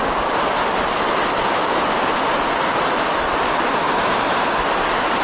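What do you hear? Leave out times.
Small surf breaking on a shallow, flat sandy beach: a steady, even wash of waves.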